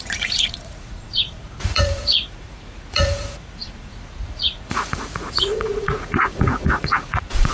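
A small metal spoon clinks twice against a bowl with a brief ring, then stirs powdered soap colourant into liquid in small silicone bowls, making a quick run of soft clicks and scrapes.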